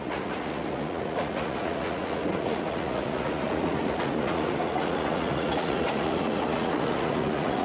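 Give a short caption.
New York City subway train pulling into an elevated station, its wheels clattering over the rail joints with scattered clicks.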